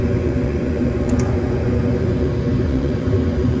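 Gas furnace firing: the inducer draft motor hums steadily with the burners lit, now running normally after the pressure-switch fault was cleared. Two brief faint clicks about a second in.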